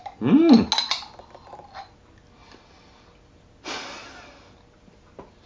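Small metal spoon scraping and clicking against the inside of a glass baby-food jar, with a short hummed "mm" while eating, then a breathy exhale about four seconds in that fades over about a second.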